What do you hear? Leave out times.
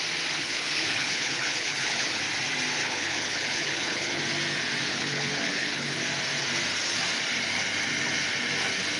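Loud, steady running of an engine-driven machine.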